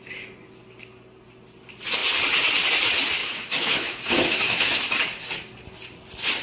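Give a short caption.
A few light clicks.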